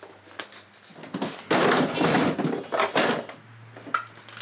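Garage clutter being handled and shifted: a few knocks, then a loud scraping, rattling clatter lasting about two seconds. A steady low hum comes in after it.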